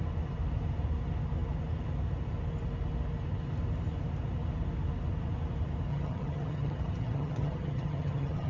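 Steady low rumble of an idling vehicle engine, with a few faint steady tones above it.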